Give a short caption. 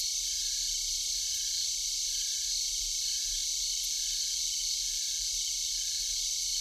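Night insect chorus: a steady high-pitched trilling drone.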